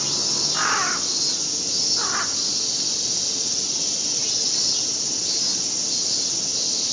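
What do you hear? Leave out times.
A steady summer chorus of cicadas shrilling in the temple trees, with a pulsing, rhythmic texture in the buzz. A few short bird calls break in, in two clusters.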